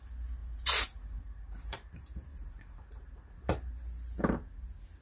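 Fingers handling and pressing down masking tape on the edge of paper on a wooden desk: a short sharp rustle about a second in, then a click and a soft scuff near the end.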